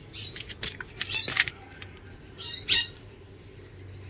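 Small birds chirping: a few quick, high chirps about a second in, and another short group near three seconds.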